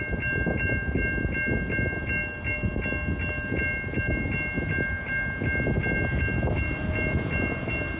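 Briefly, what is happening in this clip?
A level-crossing warning bell rings steadily and rapidly while the boom gates are down for an approaching train, over a low rumble.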